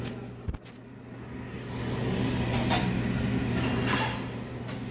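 A Henny Penny fryer drain valve actuator being pushed onto its valve by hand, with a sharp click near the start and then several short scrapes and rubs of plastic on metal. A steady low hum runs underneath.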